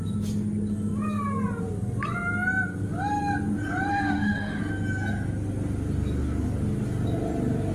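An animal calling: a run of short pitched calls, some falling and some rising then falling, over about four seconds.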